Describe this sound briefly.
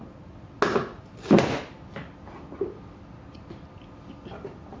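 Plastic vegetable chopper's lid being pushed down onto the dicing grid, forcing potato through the blades.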